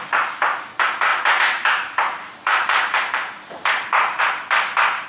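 Quick strokes of writing or drawing on a board: about twenty short taps and scrapes in quick clusters, with brief pauses between the clusters.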